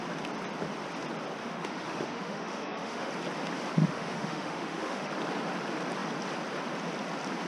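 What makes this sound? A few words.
river rapid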